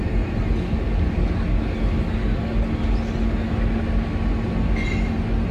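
Steady low engine rumble with a constant hum, as from a boat's engine. A brief high-pitched call sounds a little past the middle.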